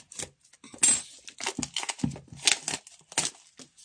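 Clear plastic shrink wrap being slit with a small knife and pulled off a cardboard smartwatch box, crinkling and crackling in a run of irregular sharp rustles.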